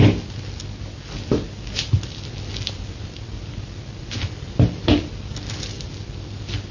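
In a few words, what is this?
sneaker sole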